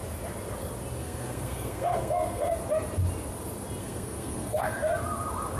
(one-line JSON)
{"title": "Bahitgul Boutique-Hotel, Bakhchsysaray, Crimea, Ukraine - street dogs, wild birds and other guests - from day to night", "date": "2015-07-17 11:00:00", "description": "11am an 11pm: same place (at svetlana's favourite Tatar hotel), glued together. All plants, animals, weather, honking cars, hotel-guests and radio-programs communicate with one-another. Does the zoom recorder reveal that?", "latitude": "44.75", "longitude": "33.88", "altitude": "225", "timezone": "Europe/Simferopol"}